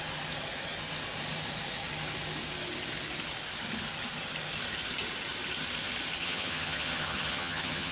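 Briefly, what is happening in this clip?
Bathroom sink faucet running cold water, splashing over hair and into the basin as texturizer is rinsed out: a steady rushing hiss.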